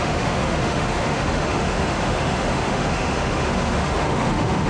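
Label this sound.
fire truck engine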